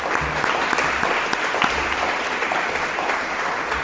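Audience applauding, with sharp individual claps standing out in the first second or so, then easing into steadier clapping.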